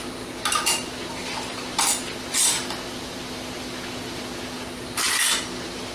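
Metal canning-jar screw bands clinking against glass and metal as they are picked up and twisted onto glass jars. The clinks are short and scattered, with the loudest about five seconds in.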